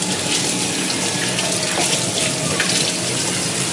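Water running steadily from a tap as the usuba knife is rinsed of cleanser under it.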